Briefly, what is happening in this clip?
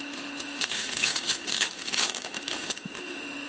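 Hockey card pack's foil wrapper being torn open by hand.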